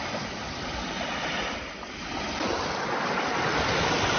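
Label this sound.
lake waves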